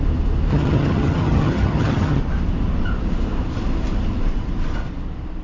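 Cabin noise of a route bus on the move: a steady low engine and road rumble with road hiss, which eases off and grows quieter near the end.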